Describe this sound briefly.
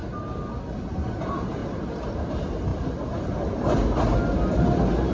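Hankyu 8300 series electric train with a Toyo IGBT inverter arriving and slowing at a platform.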